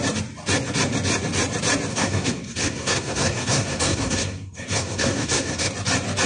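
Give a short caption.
Raw sweet potato being grated by hand on a stainless-steel cone grater.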